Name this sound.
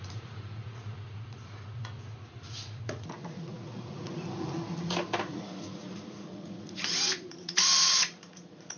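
cordless drill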